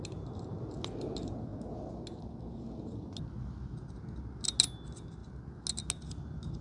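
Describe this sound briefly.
Steel snap ring being worked into its groove in a motorcycle fork's outer tube to hold the new oil seal: a run of small metallic clicks and scrapes with a brief ring.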